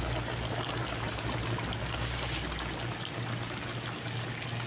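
Chicken tinola soup simmering in a wok on a gas stove: a steady bubbling hiss with a few small pops, over a low steady hum.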